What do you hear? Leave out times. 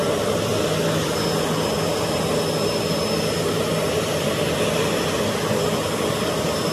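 Parked business jet's turbine running steadily, a constant rushing noise with a thin high whine over it.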